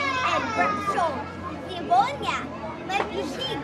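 A young boy's high voice laughing and making wordless sounds: a long falling cry, then several short rising squeaks.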